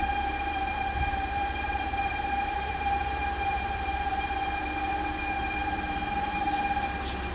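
Station platform departure buzzer sounding one steady, buzzy tone that cuts off near the end.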